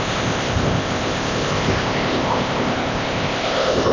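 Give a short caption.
Ocean surf washing steadily onto a beach, with wind rumbling on the microphone.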